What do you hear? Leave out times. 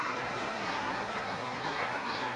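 Steady outdoor street ambience, a constant even rush, with a few faint short high chirps.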